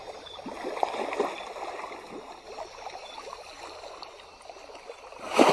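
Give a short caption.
Swimming pool water lapping and sloshing softly around a swimmer.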